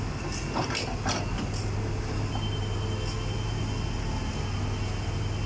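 Diesel engine of a tracked excavator running steadily under load as it works, a low drone with a few knocks about half a second in. A thin, high, steady whine joins partway through.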